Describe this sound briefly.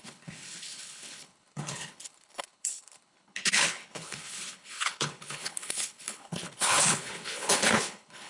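Cardboard packaging being opened by hand: an irregular run of scrapes, taps and rustles as the box flaps and inserts are pulled about.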